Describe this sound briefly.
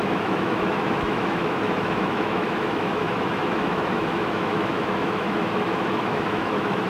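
Steady, even background noise with a faint hum and no distinct events.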